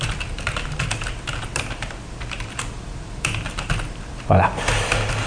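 Typing on a computer keyboard: a run of light, irregular key clicks as words are typed. About four and a half seconds in comes one short, louder sound of the voice.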